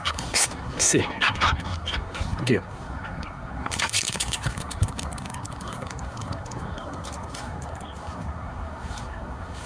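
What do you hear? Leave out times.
A dog whimpering briefly among short spoken commands.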